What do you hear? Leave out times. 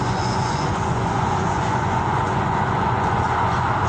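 Tyne and Wear Metro train running, heard from inside the carriage: a steady rumble of wheels on rail with motor hum.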